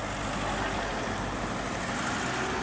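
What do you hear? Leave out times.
A convoy of cars driving past close by, one after another. The first car's engine note falls in pitch as it goes by, and the passing noise swells and fades several times before easing off.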